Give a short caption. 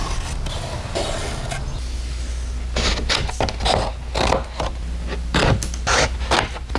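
Felt-tip marker scratching along cardstock as a template is traced, with paper rustling and rubbing. Later, scissors snip through the cardstock in a quick series of sharp cuts.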